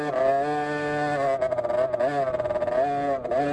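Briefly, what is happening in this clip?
KTM SX50 50cc two-stroke minibike engine racing under hard throttle. The revs are held high.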